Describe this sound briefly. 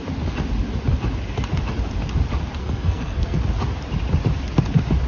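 Horse's hooves on sand arena footing.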